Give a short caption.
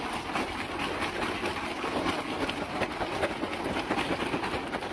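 Water running from the tap of a water tank into a plastic bag, over a steady low engine-like hum.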